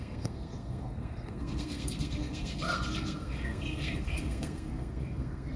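Scattered bird calls and short chirps, most of them between about two and five seconds in, over a steady low background rumble.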